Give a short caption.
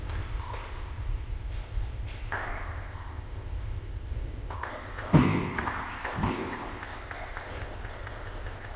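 Table tennis rallies: the plastic ball clicking off paddles and the table in quick, uneven succession, in a sports hall.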